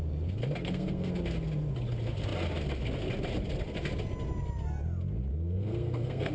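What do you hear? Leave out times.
Subaru rally car's engine at full stage pace, heard from inside the car.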